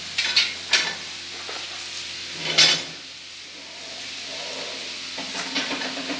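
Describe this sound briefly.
Steel machine parts knocking and clinking as they are handled and fitted, over a steady hiss.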